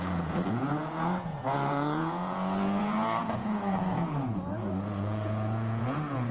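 Small hatchback rally car accelerating hard out of a hairpin and up the road. The engine note climbs and drops back several times as it changes up through the gears, then holds steadier near the end.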